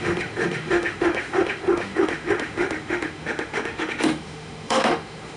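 Large steel tailor's shears cutting through cotton fabric on a table, an even run of crunching snips about three a second. Near the end, a sharp click followed by a louder, brief rustle.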